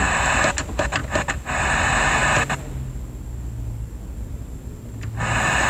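Ford 6000 CD car radio hissing with FM static between stations as it is tuned manually down the band. The hiss comes in two stretches, a long one early and a shorter one near the end, with short crackles among them and a quiet gap in the middle.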